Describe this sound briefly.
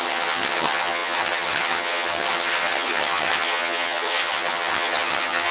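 Shallow stream running steadily over stones, close by.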